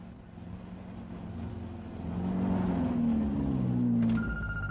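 A car engine approaching and growing louder as the car pulls up, its pitch wavering. Near the end a telephone bell starts ringing.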